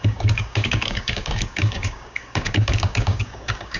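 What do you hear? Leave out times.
Typing on a computer keyboard: quick bursts of keystroke clicks.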